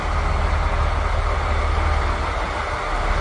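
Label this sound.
truck engine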